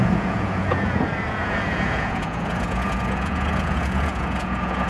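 Engine of a lifted 4x4 pickup truck running steadily at low speed under load as the truck crawls through deep snow.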